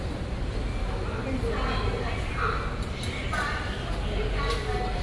Yilan Station, Taiwan - In the station hall
Station Message Broadcast, In the station hall
18 November 2016, 18:00